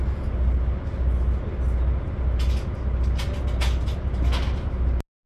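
Boat engine running under way with a steady low rumble, with faint voices in the middle and a short silent gap near the end.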